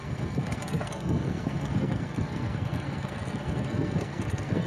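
Honda CD 70 motorcycle's single-cylinder four-stroke engine running steadily while the bike is ridden, just after its clutch sprocket (clutch gear) set has been repaired to cure a gear noise.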